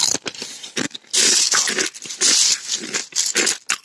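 Dry corn flakes crunching in several irregular bursts, the loudest about a second and a half and two and a half seconds in.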